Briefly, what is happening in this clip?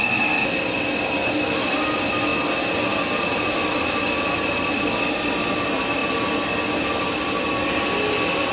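Heavy-duty lathe machining a steel rotor shaft: the cutting tool runs steadily against the turning shaft with a high-pitched whine.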